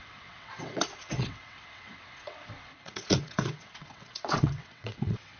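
Clear plastic stretch wrap on a cardboard parcel crinkling as the box is handled and turned over, in a string of short crackles with quiet gaps between them.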